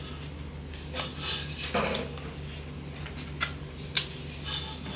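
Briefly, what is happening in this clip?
Close-miked eating sounds: a man chewing with wet lip smacks and mouth clicks at irregular intervals.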